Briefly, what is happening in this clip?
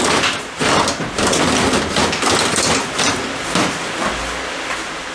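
Electrical cable being dragged out through holes in wooden wall studs: a run of irregular scraping and rustling pulls.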